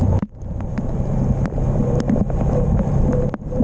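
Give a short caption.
Yamaha MT-15's 155 cc single-cylinder engine running while the motorcycle is ridden, with wind rushing over the microphone. The engine note rises and falls as the speed changes, and the sound cuts out briefly several times.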